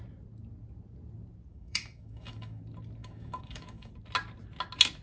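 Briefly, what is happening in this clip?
Torque wrench clicking as the sump bolts are torqued to 15 Nm.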